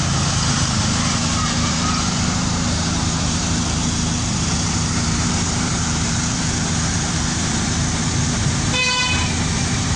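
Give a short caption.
A miniature railway train runs past and away, its low hum fading as it goes.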